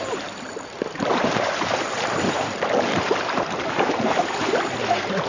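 River water splashing and sloshing around a hooked king salmon as it is landed in the shallows, with many small irregular splashes over the rush of the current. The splashing grows busier about a second in.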